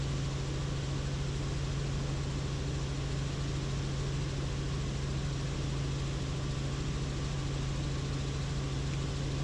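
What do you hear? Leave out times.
Helicopter in flight: steady rotor and turbine drone, a strong low hum over an even rushing noise, without change.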